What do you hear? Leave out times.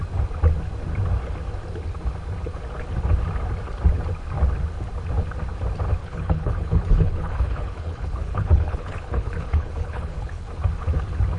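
Water washing and lapping against a kayak's hull on a moving river, with an uneven, gusty low rumble of wind buffeting the action camera's microphone.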